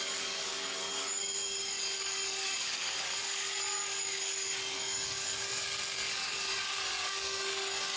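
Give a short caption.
Align T-REX 450SE v2 electric RC helicopter in flight: a steady high whine from its battery-powered electric motor and drive gears over the hum of the spinning rotor.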